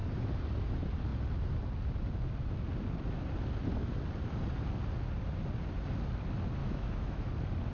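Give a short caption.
Wind buffeting a helmet-top action camera's microphone at road speed on a BMW R1150R motorcycle, a steady low rumble, with the bike's air-cooled boxer-twin engine faintly heard beneath it at times.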